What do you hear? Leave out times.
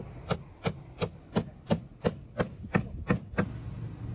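Hammer striking nails into timber formwork boards.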